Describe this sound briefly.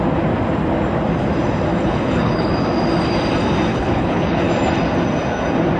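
Freight train rolling steadily across a railway bridge: a continuous low rumble of the passing cars and wheels on the rails.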